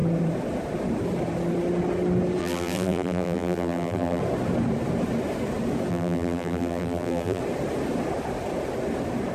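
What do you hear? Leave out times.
Car engine and tyre and wind noise heard from inside the cabin while driving.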